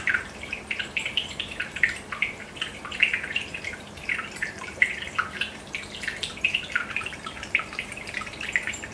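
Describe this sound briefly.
Aquarium aeration bubbles rising and breaking at the water surface: a continuous, irregular patter of small drips and pops, over a steady low hum.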